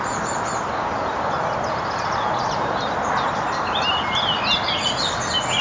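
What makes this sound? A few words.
birds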